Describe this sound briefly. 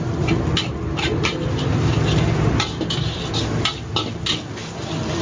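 Long metal spatula scraping and clanking against a carbon-steel wok as fried rice is stir-fried, with many irregular sharp clinks over the steady hiss of frying.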